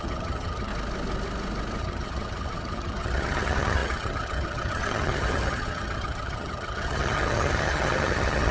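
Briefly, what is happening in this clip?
Great Wall Hover H5 diesel SUV driving slowly along a rutted dirt track: the engine runs steadily and the tyres crunch and rumble over the ground, heard from a camera mounted outside on the bonnet.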